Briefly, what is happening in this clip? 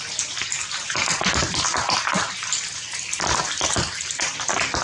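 Irregular patter of rain drops falling and dripping onto leaves, a scatter of sharp ticks over a light hiss.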